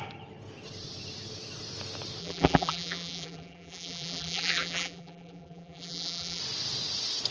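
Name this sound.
garden hose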